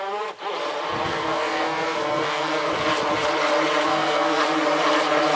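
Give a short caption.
Radio-controlled model boat's motor whining at high speed, with water hiss from the hull.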